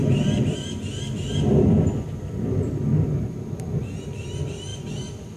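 A small bird chirping in two runs of short rising notes, about three a second, over a low, uneven rumble.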